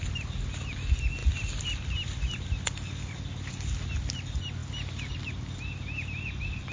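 Ducklings peeping: a steady stream of short, high cheeps, several a second, growing denser near the end.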